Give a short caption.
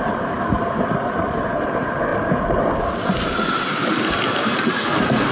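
Traxxas TRX4 1/10-scale RC crawler's electric motor and geared drivetrain running as it crawls over wet river rocks, with a faint steady whine, small clicks of tyres on stone, and a steady rushing hiss underneath.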